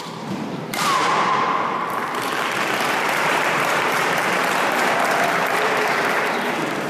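A sharp crack with a short shout about a second in, then a crowd applauding for several seconds, fading near the end.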